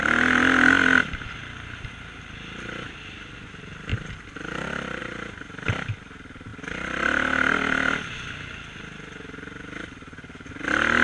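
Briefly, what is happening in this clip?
Dirt bike engine heard from the rider's helmet, revving up in about five loud throttle bursts and dropping back to lower revs between them as it rides a sandy trail.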